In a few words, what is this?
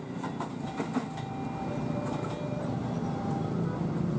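train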